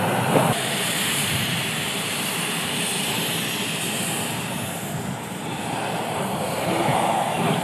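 Steam motor coach hissing steadily from its open cylinder drain cocks as it moves slowly forward, with no distinct exhaust beat.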